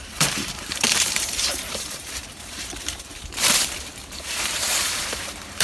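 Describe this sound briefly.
Sugarcane stalks being cut with a knife: a series of sharp cracks.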